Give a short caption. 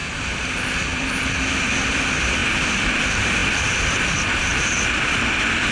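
Jet ski engine accelerating.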